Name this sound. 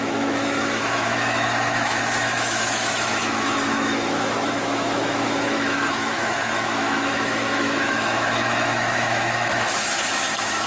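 vacuum cleaner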